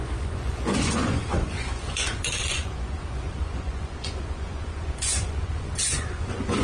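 Aerosol spray-paint can giving several short hisses, the two sharpest near the end, as paint is sprayed through mesh netting draped over a rifle to lay a camouflage texture pattern. Soft handling noises of the netting come between the hisses.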